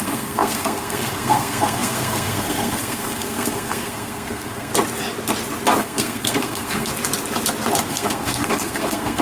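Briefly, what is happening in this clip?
Wooden spatula stirring grated coconut through thick cooking jaggery syrup in a stainless steel kadai: irregular scrapes and knocks of wood against the steel pan.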